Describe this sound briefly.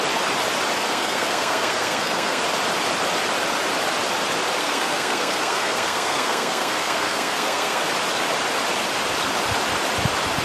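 Shallow, rocky stream rushing steadily over stones, an even hiss of running water.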